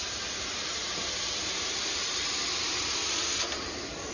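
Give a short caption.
Carpet-cleaning extraction wand working over carpet: a steady rushing hiss of suction and water spray. The high part of the hiss drops out briefly a few times between strokes.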